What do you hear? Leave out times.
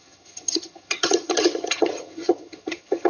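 Ratchet wrench clicking in quick, irregular runs as it is worked back and forth, breaking loose a spark plug on a 1989 Mercury Black Max 150 V6 two-stroke outboard.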